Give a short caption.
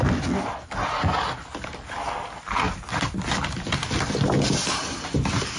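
Handling noise of a large laminated paper play mat being shifted and bent on a tabletop.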